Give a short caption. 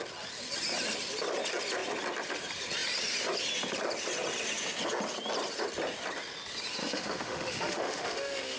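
Two radio-controlled monster trucks racing across a dirt track with ramps. Their motors and drivetrains whine and squeal, with repeated irregular knocks and clatter as the trucks bounce over the jumps.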